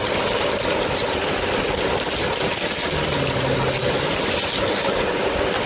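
A steady low droning rumble, with a few brief crinkles of plastic packaging being handled about two and a half and four and a half seconds in.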